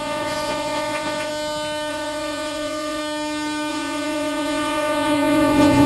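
Alstom diesel locomotive's horn sounding one long steady note as the train approaches, getting louder near the end.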